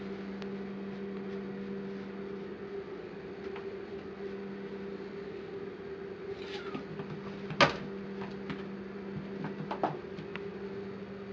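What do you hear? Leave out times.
A steady low hum runs throughout, with a few sharp knocks and scuffs.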